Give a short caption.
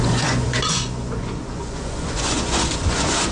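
Steady low hum of food-trailer kitchen equipment under a series of scattered knocks and clatter from a stainless fridge door and utensils, with a plastic bag of sausages crinkling as it is handled.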